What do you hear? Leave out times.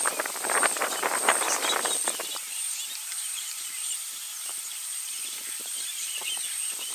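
Elephants feeding in dry grass and brush.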